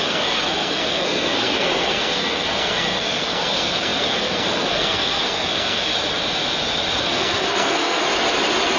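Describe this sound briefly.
Single turboprop engine of a T-6A Texan II running at taxi power with a steady whine.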